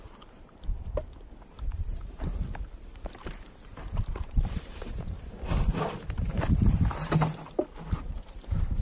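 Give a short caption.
Animal-skin churn bag being squeezed and handled over an aluminium pot to press out butter.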